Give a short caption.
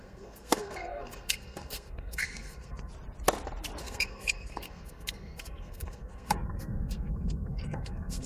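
Tennis balls struck by rackets and bouncing on a hard court during rallies, heard as sharp, irregular pocks.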